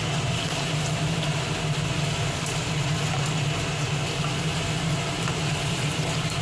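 Onion, capsicum and chilli sauce sizzling in a non-stick kadai as it is stirred and cooked down, with faint spatula scrapes and clicks over a steady low hum.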